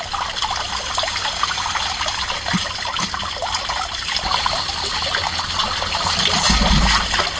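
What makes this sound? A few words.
trickling water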